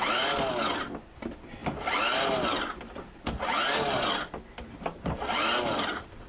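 MaxxAir MaxxFan 4500K roof vent lid being cranked open by hand with its manual knob: four turns, each a whirring scrape that rises and falls in pitch, with light clicks between.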